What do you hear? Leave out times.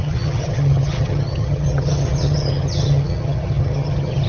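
Outdoor garden ambience: a steady low rumble of wind on the phone's microphone.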